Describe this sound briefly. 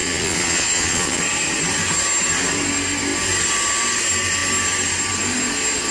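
A motor-driven blower running steadily.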